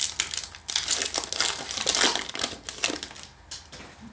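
Foil Yu-Gi-Oh! booster pack wrapper crinkling as it is opened by hand, in a run of rustling bursts that die down after about three seconds.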